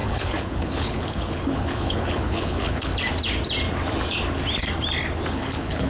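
Small bird chirping, several short calls in the second half, over wet clicks and smacks of chewing and eating with the hands, with a steady low hum underneath.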